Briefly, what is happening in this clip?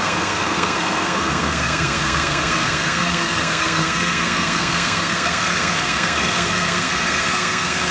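Countertop blender on its liquefy setting, grinding soaked almonds and water into almond milk. The motor starts abruptly and runs steadily and really loud.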